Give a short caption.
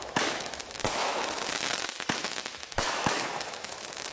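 Brothers "Blonde Joke" 36-shot 500-gram fireworks cake firing in sequence.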